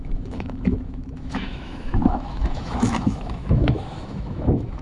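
Irregular knocks, thumps and clatter of a freshly netted fish and gear being handled in a small fishing boat. A faint steady hum in the background stops about one and a half seconds in, just before the knocking starts.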